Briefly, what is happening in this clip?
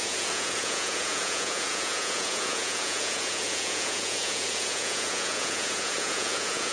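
Zenith STOL CH750 in steady cruise flight: a constant rush of wind over the externally mounted camera, with the low, even drone of the engine and propeller underneath.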